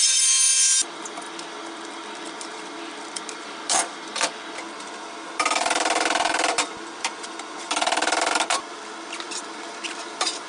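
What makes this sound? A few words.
angle grinder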